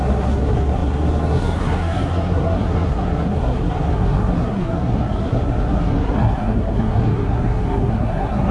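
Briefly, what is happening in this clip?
Yamaha MT-07's 689 cc parallel-twin engine running under way, its pitch rising and falling with the throttle.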